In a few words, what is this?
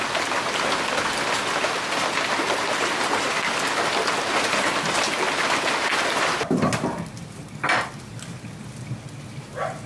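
rain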